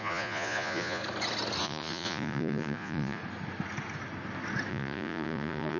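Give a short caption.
Electric Traxxas radio-controlled truck driving over gravel in short bursts of throttle, its motor whining and its tyres scattering stones.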